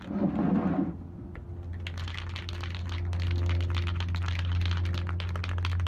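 Aerosol spray-paint can being shaken, its mixing ball rattling in quick clicks from about two seconds in, after a brief handling clatter at the start.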